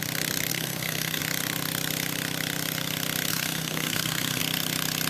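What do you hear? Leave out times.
Garden pulling tractor's engine running hard.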